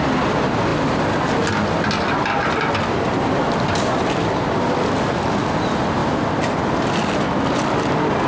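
Steady background noise of a busy food stall, with scattered sharp clicks and knocks, a quick cluster of them about one and a half to two and a half seconds in.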